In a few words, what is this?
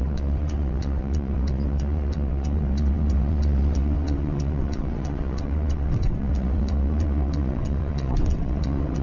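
car interior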